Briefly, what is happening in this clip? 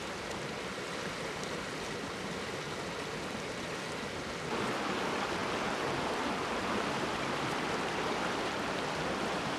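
Stream water flowing and rushing, a steady even noise whose tone and loudness shift abruptly a few times.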